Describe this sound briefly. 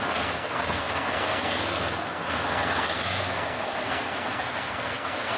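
Heavy tracked recovery vehicle driving on a paved road: its engine running under load and its steel tracks clattering steadily.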